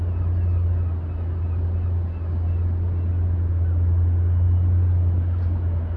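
A steady low mechanical rumble with a faint hiss above it, holding level throughout.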